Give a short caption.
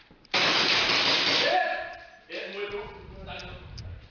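Two loud bursts of airsoft gunfire at close range.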